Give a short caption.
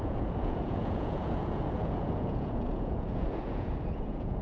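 Steady rush of wind over the camera microphone in paragliding flight, the airflow from the glider's forward speed.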